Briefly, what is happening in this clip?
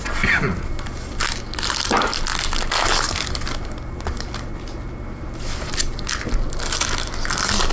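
Foil trading-card pack wrappers being crinkled and torn open by hand in several short bursts, with cards being handled in between.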